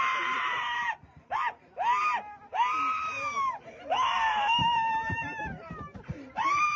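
A man screaming in a string of high-pitched cries, each rising and then falling in pitch. The first is the longest, about a second and a half, and shorter ones follow with brief gaps.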